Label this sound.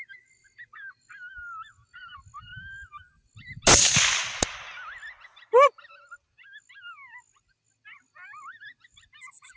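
rifle shot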